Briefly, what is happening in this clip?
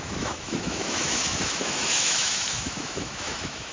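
Wind buffeting the microphone over the wash of choppy lake waves.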